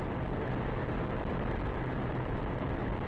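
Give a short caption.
Loud, steady driving noise heard from inside a car at motorway speed: tyre and wind roar with a low engine hum.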